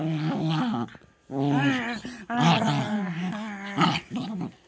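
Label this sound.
dog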